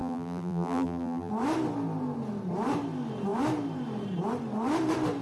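A supercar engine being revved over and over while standing still, about once a second. Each rev climbs quickly and falls away more slowly, and most peaks carry a sharp crack.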